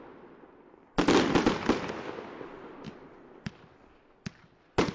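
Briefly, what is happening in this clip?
Fireworks display.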